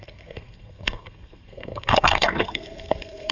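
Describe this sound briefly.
Underwater sound of the sea picked up by a camera below the surface.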